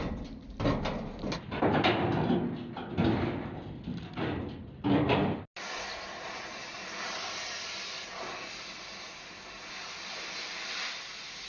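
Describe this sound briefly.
Oxy-fuel cutting torch hissing steadily as it cuts through a shipping container's steel panel.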